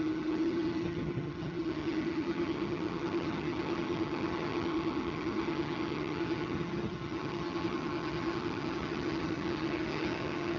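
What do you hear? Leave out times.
Jet engines of a Boeing 767-300 freighter at takeoff power during the takeoff roll: a loud, steady jet noise with a constant hum running through it.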